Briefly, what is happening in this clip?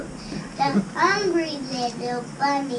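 A young child's voice singing short phrases, with long notes that glide up and down in pitch.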